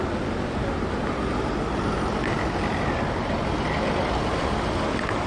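Articulated city bus driving past, its engine running steadily under street noise, with one sharp click about two seconds in and two more in quick succession near the end.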